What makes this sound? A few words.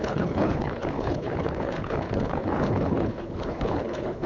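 mountain bike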